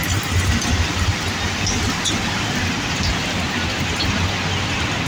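Steady pouring rain falling on a wet paved street and parked vehicles, an even hiss with a few separate drips.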